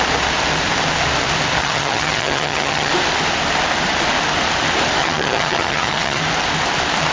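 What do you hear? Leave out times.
Steady hiss of rain and of traffic on a wet street.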